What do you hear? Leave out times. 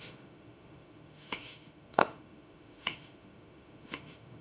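Four sharp, irregular knocks of kitchen utensils.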